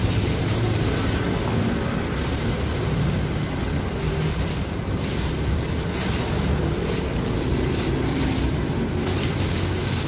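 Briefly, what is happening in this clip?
Plastic bubble wrap rustling and crinkling in irregular bursts as it is handled and wrapped around an object, over a steady low rumble.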